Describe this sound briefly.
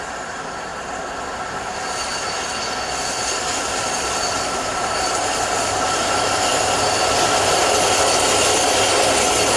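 Class 56 diesel-electric locomotive.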